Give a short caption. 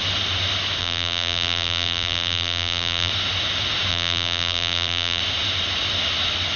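Steady rush of airflow over a PIK-20 sailplane and its externally mounted camera in gliding flight: an even hiss over a low rumble, with no change in level.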